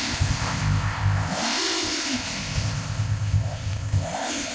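Benelli TRK 502's parallel-twin engine with its stock exhaust, blipped from idle. Twice the revs climb quickly and fall back to a low idle, about two and a half seconds apart.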